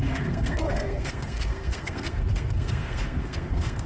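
Hoofbeats of a ridden horse trotting on soft sand arena footing, a run of dull, uneven thuds.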